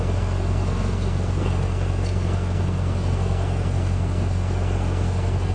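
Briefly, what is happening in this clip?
Light aircraft's piston engine and propeller running at take-off power, a loud steady drone heard from inside the cabin, through the take-off run on lake ice and the climb-out.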